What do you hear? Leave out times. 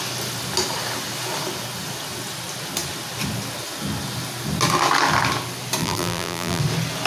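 Potato fries deep-frying in hot oil with a steady sizzle, and a wire skimmer clicking against the pan now and then as fries are scooped out.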